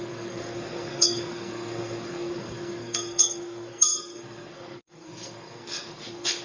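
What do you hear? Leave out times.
Several light clinks on a drinking glass as chopped mango pieces are spooned into it, over a steady low hum.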